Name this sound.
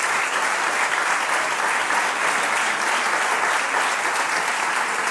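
applause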